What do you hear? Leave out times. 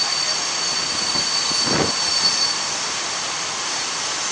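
Union Pacific freight train of open hopper cars rolling past.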